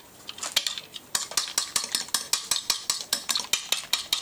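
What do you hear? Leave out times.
A metal fork whisking egg wash on a ceramic plate.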